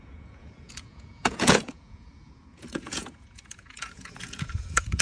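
Plastic ball-pit balls and toy trains clattering as a hand rummages through them: scattered clicks and short rattles, loudest a little under one and a half seconds in.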